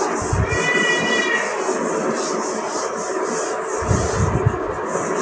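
Chalkboard duster wiping across a chalkboard in quick back-and-forth strokes, a faint swishing hiss about four times a second. About half a second in, a brief high-pitched wavering cry sounds over the wiping.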